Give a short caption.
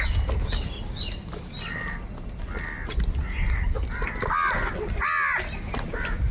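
House crows cawing.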